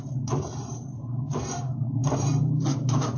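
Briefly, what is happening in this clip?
Wooden spatula scraping and pressing thick ground tomato-cashew gravy through a steel mesh strainer.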